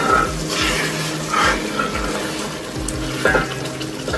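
Thick spinach gravy bubbling and spattering in a steel pot, with a steel spoon scraping and clinking against the pot several times.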